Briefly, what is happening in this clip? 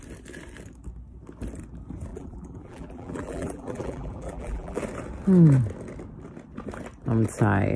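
Paper and plastic shopping bags crinkling and rustling in irregular bursts as they are rummaged through by hand.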